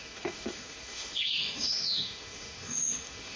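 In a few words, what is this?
bird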